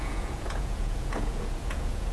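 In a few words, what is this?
paper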